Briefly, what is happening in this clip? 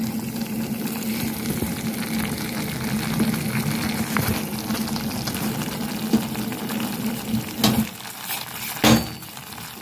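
Cabbage and beef stew cooking in a pan on the stove, a steady simmering and sizzling of water and a little oil.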